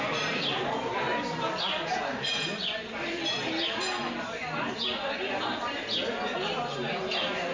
Hinter der Grieb, Regensburg, Deutschland - Biergarten Grevenreuther
Aussenaufnahme im Biergarten der Gasstätte Grevenreuther.